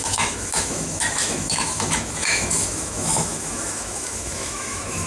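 A spoon clinking and scraping against a ceramic bowl while spreading thick garlic chutney: light, irregular clicks that stop a little past halfway.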